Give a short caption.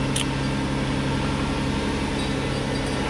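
Nissan Murano's 3.5-litre V6 idling steadily, heard from the driver's seat with the door open; the idle is running high because the idle air volume has not yet been relearned.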